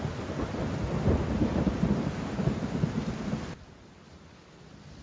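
Thunderstorm: a long rumble of thunder over steady rain, which cuts off abruptly about three and a half seconds in, leaving only quieter rain.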